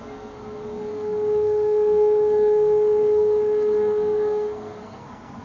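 Bassoon holding one soft, nearly pure high note that swells in over the first second or so, holds steady for about three seconds and fades away about five seconds in.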